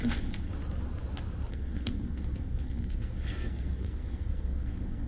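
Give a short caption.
Wood fire in a fire pit crackling.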